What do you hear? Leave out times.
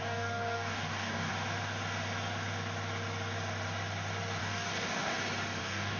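Caterpillar 345B long-reach excavator's diesel engine running steadily as the machine digs and swings, with a mid-pitched hydraulic whine that comes and goes.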